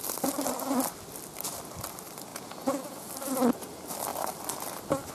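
A flying insect buzzing close to the microphone, swelling past about half a second in and again around three and a half seconds in, with a couple of sharp ticks.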